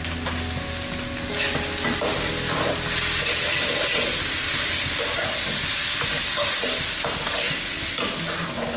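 Fried rice sizzling in a wok over a gas flame while a spatula stirs it, with scattered clicks and scrapes of the spatula against the wok.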